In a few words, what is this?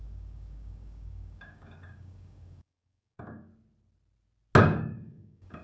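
torch, hammer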